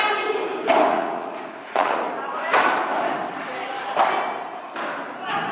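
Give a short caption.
Padel rally.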